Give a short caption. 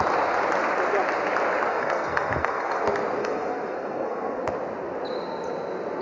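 Live basketball game sound: a ball bouncing on a hardwood court in sharp, scattered knocks, with short high sneaker squeaks and a steady hum of crowd voices in the arena.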